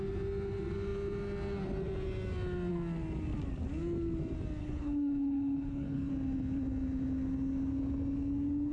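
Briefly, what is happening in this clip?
Honda CBR600F's inline-four engine running hard at track speed, heard from on the bike over a steady rush of wind.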